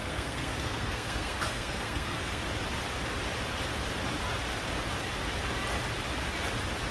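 Steady rain falling, an even hiss that holds through the whole stretch.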